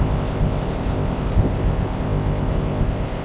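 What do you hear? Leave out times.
Heavy machinery engine running with a steady low drone under dense mechanical noise.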